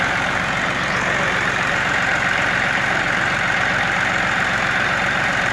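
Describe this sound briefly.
Massey Ferguson 135 tractor engine idling steadily.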